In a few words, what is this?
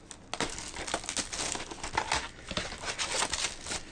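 foil wrapper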